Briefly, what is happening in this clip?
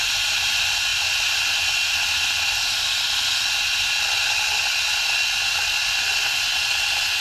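Cordless three-head rotary electric shaver running on dry chin stubble: a steady hissing buzz with a faint high whine.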